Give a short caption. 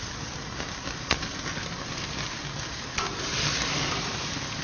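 New York strip steaks sizzling on hot gas-grill grates over open flame for a searing.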